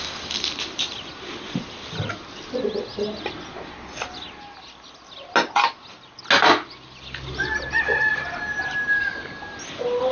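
A rooster crowing in the background, one long call with several pitches starting about nine and a half seconds in. Earlier there are two sharp clicks of a small knife on a garlic clove as it is peeled.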